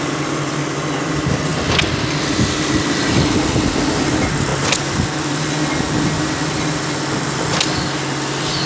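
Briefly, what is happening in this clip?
A monkey-lift building-material hoist running steadily with a low hum while it lowers a bucket of cement bags on its wire rope.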